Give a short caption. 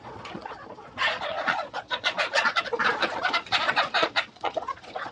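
A mixed flock of chickens, Fayoumi hens among them, clucking and squawking at a feed trough, many short calls overlapping.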